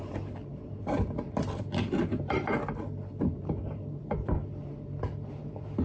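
Nylon slotted spatula scraping and knocking against a metal pan while food is lifted out: an irregular run of clicks and short scrapes, loudest about two and a half seconds in.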